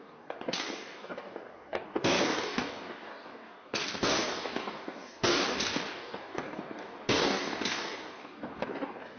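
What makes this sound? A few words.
fireworks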